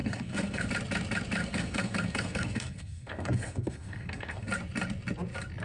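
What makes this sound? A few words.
sewing machine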